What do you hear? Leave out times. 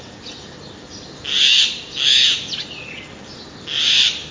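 Small birds at a ground feeder: scattered short, high chirps.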